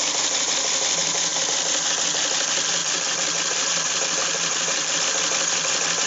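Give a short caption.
Teletype Model 14 keyboard typing reperforator running continuously, printing characters and punching paper tape with a fast, steady mechanical clatter.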